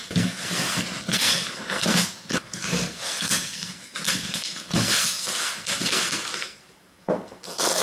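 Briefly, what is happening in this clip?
Cardboard shipping box being packed and taped shut by hand: irregular rustling of tissue-paper-wrapped contents, cardboard flaps folded down and packing tape rubbed onto the box.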